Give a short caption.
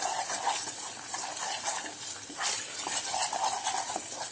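A wooden spatula stirring thick tomato pizza sauce in a pot as it cooks down and thickens, an uneven scraping against the pan.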